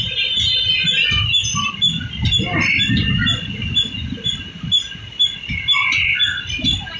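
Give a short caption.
Passenger train coaches rolling slowly past with a low rumble and irregular wheel knocks, while birds chirp repeatedly overhead.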